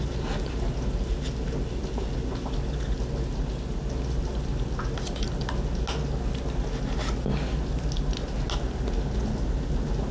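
A fork clicking and scraping on a plate a few times while someone eats, the clearest clicks in the second half, over a steady low hum.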